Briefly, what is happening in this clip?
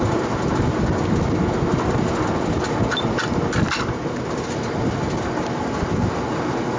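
A steady mechanical rattle and hum from a running machine.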